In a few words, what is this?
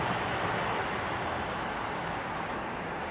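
passing vehicle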